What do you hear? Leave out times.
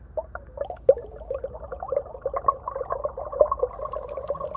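Small waves washing over a pebble beach.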